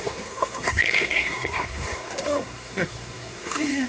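A person's drawn-out, wavering moans and whimpers, a reaction to the shock of cold pool water. There is one short sharp click about one and a half seconds in.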